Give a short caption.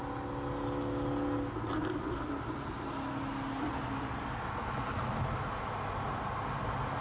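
Car engine and road noise heard from inside the cabin at freeway speed, a steady drone that shifts in pitch a few times.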